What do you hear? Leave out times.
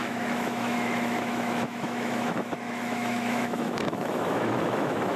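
Old ski boat's engine running steadily at speed, a steady hum over the rush of wind and water.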